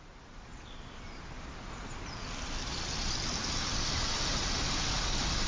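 Outdoor forest ambience fading in: a steady hiss that grows louder, with a few faint high bird chirps in the first half.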